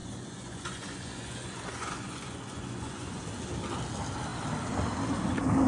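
A van driving past on the street, its engine and tyre noise rising to a peak near the end, over a steady low traffic rumble.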